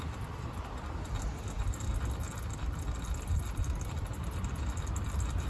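Power steering fluid draining from a disconnected hose into a container: a faint trickle over a low rumble, with one soft knock a little past halfway.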